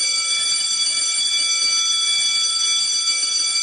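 An alarm bell ringing continuously at a steady level, starting abruptly and cutting off suddenly at the end.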